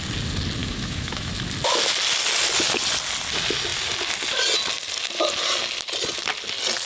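Hot oil sizzling in a wok after frying crab pieces, which are being lifted out with a metal spatula. The sizzle gets suddenly louder a little under two seconds in and then slowly dies down, with the spatula scraping and clicking against the pan in the second half.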